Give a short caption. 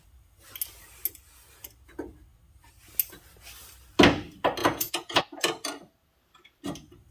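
Scattered clicks, clinks and knocks of hand tools and sheet-metal repair pieces being handled at a truck's cab corner.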